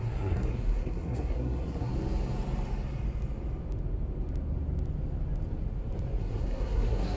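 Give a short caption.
Steady low rumble of road and engine noise heard from inside a moving car on a highway.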